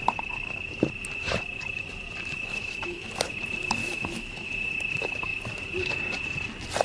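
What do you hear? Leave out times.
A cricket's steady, unbroken high trill, with scattered short clicks and soft knocks over it.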